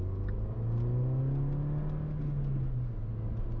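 Mini Cooper S Coupe's turbocharged 1.6-litre four-cylinder engine, heard from inside the cabin, rising in pitch as the car accelerates under part throttle. About three seconds in the pitch drops at an upshift of the six-speed manual, then holds steady.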